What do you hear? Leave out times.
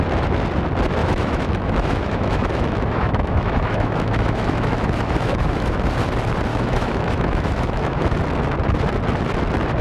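Wind buffeting the microphone of a moving motorcycle, over the steady running of a Honda CB150F's single-cylinder engine.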